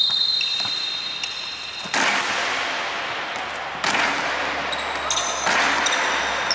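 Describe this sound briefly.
Basketball dribbled repeatedly in a ball-handling drill, with sharp bounces one after another.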